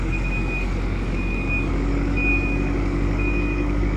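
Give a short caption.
Manitou backhoe loader's diesel engine running and revving as it works soil.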